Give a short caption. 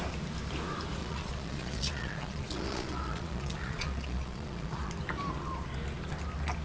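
Month-old puppies making short whimpering squeaks while licking and sucking at a small feeding bottle, with wet clicking mouth sounds scattered through.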